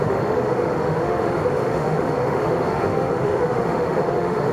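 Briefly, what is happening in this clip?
Cabin noise inside an Airbus A321-200 in flight: the steady, unbroken rush of the jet engines and of air streaming past the fuselage.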